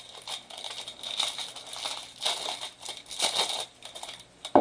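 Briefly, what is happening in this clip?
Plastic wrapping around a stack of baseball cards crinkling and tearing as a hanger box is opened and unwrapped by hand, with scattered crackles and taps of cardboard and cards being handled.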